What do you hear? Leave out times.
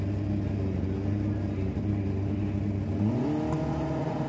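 A vehicle engine running steadily at low speed.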